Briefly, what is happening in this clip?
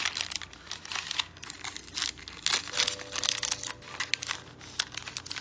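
Foil-lined chocolate packaging being opened by hand: a dense, irregular run of crinkling and tearing as a cardboard box flap is pulled open and a foil inner wrapper is peeled and handled.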